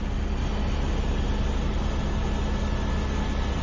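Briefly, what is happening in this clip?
Helicopter in flight heard from inside the cabin: a loud, steady deep drone from the rotor and engine, with a constant high whine over it.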